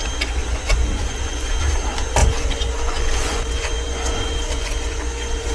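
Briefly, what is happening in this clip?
Gloved hands handling the wiring and a burnt fan relay board in a furnace cabinet.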